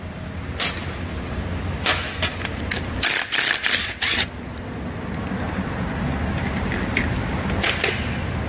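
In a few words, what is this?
hand tools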